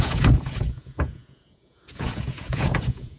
Sound effects > Objects / House appliances
OBJBag-Samsung Galaxy Smartphone, CU Paper, Place Apple or Item, Remove Nicholas Judy TDC
Placing an apple or item in and removing it from paper bag.
apple, item, paper, place